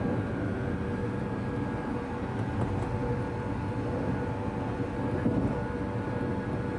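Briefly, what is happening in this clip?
Electric train running, heard from inside the carriage.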